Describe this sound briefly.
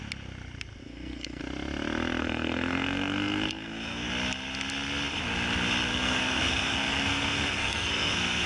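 Motorcycle engine at full ride on a track, its pitch repeatedly climbing under throttle and dropping on gear changes and braking for corners, over a steady rush of wind and road noise.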